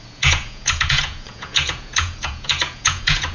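Computer keyboard keys being pressed in an irregular run of about a dozen short clicks, starting just under half a second in, as values are typed into a spreadsheet-style form.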